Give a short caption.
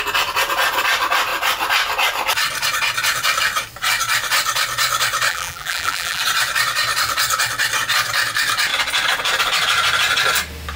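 Metal scraper scraping softened, wrinkled paint off wooden bench slats in quick, repeated strokes, breaking off briefly a few times.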